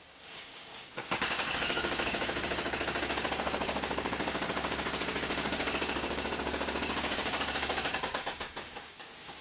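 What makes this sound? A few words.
jackhammer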